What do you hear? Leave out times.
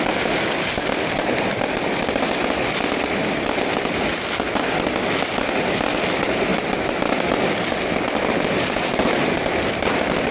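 Aerial fireworks going off overhead in a continuous barrage: a dense, unbroken run of pops and bangs with no pause.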